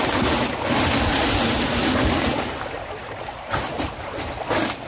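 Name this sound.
rustling leaves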